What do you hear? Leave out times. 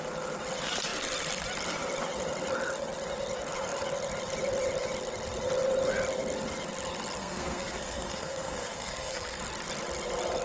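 A faint, steady engine-like hum.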